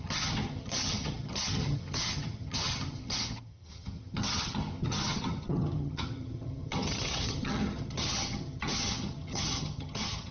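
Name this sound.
ratchet wrench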